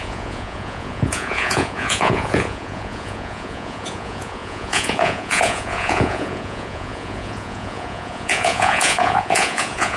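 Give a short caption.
A metal spoon clinking and scraping against a plastic mixing bowl and a ceramic soup bowl as soup dumplings are served, in several short flurries with pauses between. Short eating noises are mixed in.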